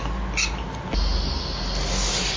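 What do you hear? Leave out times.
Eating sauced instant noodles.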